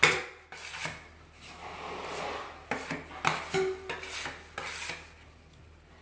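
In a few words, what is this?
putty knife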